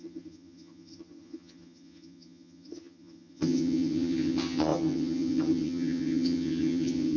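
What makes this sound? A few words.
roti maker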